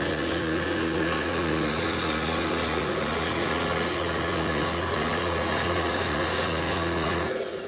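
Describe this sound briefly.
A Landini 9880 tractor's diesel engine running hard at high revs under full load as it drags a tractor-pulling sled.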